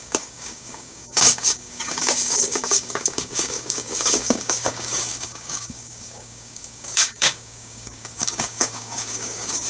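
Hands handling a black cardboard presentation box and its packaging, lifting it out and opening its lid: scattered light clicks and taps over soft scraping and rustling. The sharpest clicks come about one and a half seconds in and twice in quick succession about halfway through.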